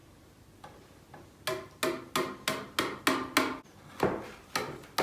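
Kitchen knife chopping point-down through set arabaşı dough and tapping the bottom of a metal baking tray. Sharp ticks with a brief ring come about three a second from under one and a half seconds in, with one short pause midway.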